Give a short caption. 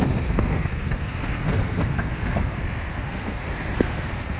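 Wind buffeting a GoPro's microphone during a run down a groomed snow slope, mixed with the steady scrape and hiss of edges sliding on the snow.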